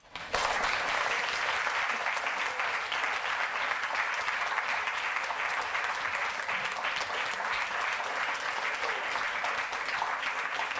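Audience applauding: dense, steady clapping that starts suddenly about half a second in after a brief silence.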